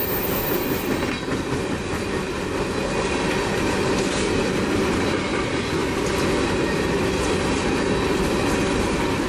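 Coal train's hopper cars rolling past: a steady rumble of steel wheels on rail, with occasional clicks as wheels cross rail joints.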